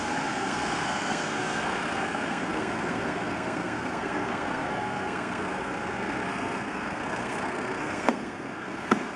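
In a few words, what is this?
hammer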